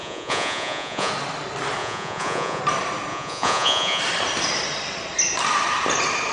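Badminton rackets striking a shuttlecock in a fast doubles rally, sharp hits about once a second echoing in a large hall. Short squeaks of court shoes between the hits.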